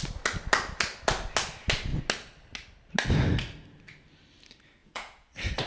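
One person clapping, about three claps a second, stopping about two and a half seconds in; two or three more claps come near the end.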